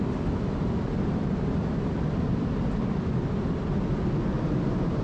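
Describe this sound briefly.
Steady rushing of water pouring over Pulteney Weir on the River Avon.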